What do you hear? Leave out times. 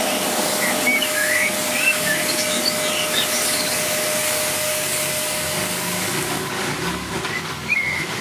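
Electric pressure washer running with a steady motor hum while its lance sprays water to rinse a car, with birds chirping a few times.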